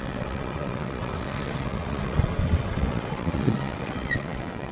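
Wind blowing across the microphone: a steady low rumbling noise, with a few stronger gusts about halfway through.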